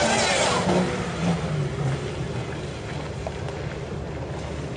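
Toyota Land Cruiser SUV's engine revving hard as it drifts on a wet surface. The revs fall away about a second in, leaving the engine running lower under a steady wash of noise.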